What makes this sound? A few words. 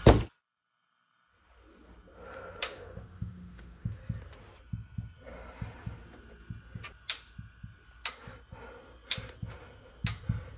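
knocking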